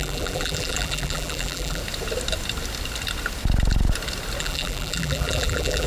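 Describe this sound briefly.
Underwater ambience: a constant fine crackle of tiny clicks.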